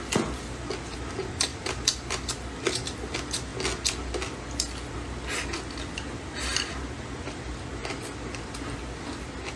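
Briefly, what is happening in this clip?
Close-up eating sounds: chopsticks clicking and scraping against a bowl at irregular moments, with chewing and slurping of stir-fried cured pork. A low steady hum runs underneath.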